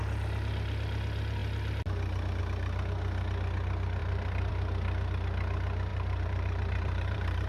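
Tractor engine running steadily while pulling a row hipper, with a brief dip just under two seconds in.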